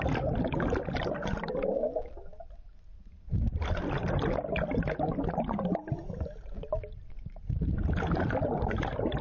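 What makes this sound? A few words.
scuba bubbles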